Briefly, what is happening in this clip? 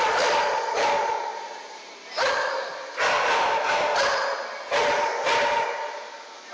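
A group of small dogs barking and yipping over one another, loud and nearly nonstop.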